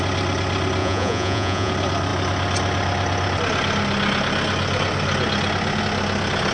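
Kubota MU5501 4WD tractor's four-cylinder diesel engine running steadily. Its note changes about three and a half seconds in, as a higher tone joins when the tractor pulls away; there is a single sharp click shortly before.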